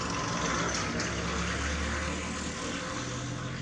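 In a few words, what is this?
vehicle engine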